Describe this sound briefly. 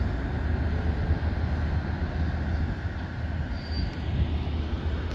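CN intermodal freight train rolling on along the line, a steady rumble of railcar wheels on the rails.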